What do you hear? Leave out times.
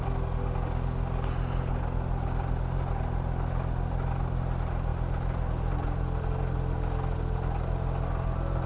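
Honda CBR650R's inline-four engine idling steadily, a brand-new engine still being run in.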